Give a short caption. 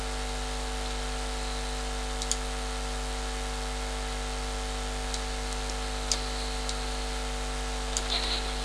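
Occasional computer mouse clicks over a steady electrical hum.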